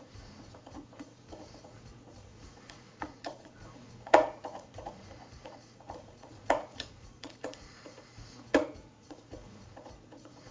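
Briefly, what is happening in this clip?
A screwdriver turning the small screws that hold an intake insulator and gasket to a two-stroke blower cylinder: light clicking and rubbing of tool on screw.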